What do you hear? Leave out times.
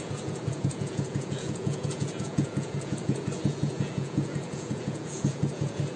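Round sponge dauber dabbing metallic chestnut paint onto a mirror-effect painted surface.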